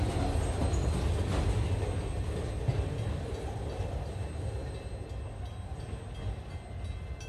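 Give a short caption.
Freight train of covered hopper cars rolling past on the rails, the wheel rumble fading steadily as the last cars move away, with sharp clicks as it goes.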